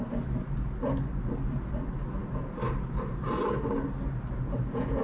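Soft rubbing and rustling of a braided cord being worked by hand into an overhand knot around a metal hook, with a few short scrapes, the most around three and a half seconds in. A low steady hum sits underneath.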